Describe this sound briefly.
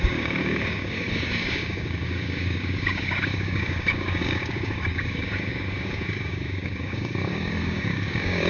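Quad (ATV) engine revving hard and easing off in surges as it is ridden fast over a rough dirt trail, heard close from on board the machine, with rattling and clattering from the quad over bumps.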